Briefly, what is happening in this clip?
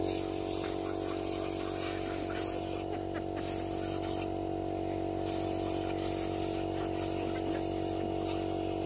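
Air compressor running with a steady motor hum while it inflates a car tyre.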